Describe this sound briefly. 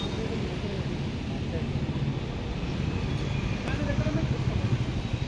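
Steady low rumble of road traffic or engines, with indistinct voices of people talking in the background.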